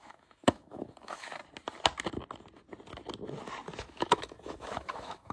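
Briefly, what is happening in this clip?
Clear plastic model case and its foam insert being handled as an N scale model locomotive is unpacked: irregular scraping, rustling and sharp clicks of plastic and foam.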